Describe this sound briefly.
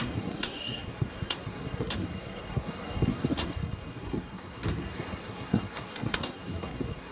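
Screwdriver working the pressure-release screw of a Xerox fuser unit: scattered sharp metal clicks and scrapes with light knocks, over a steady fan hum.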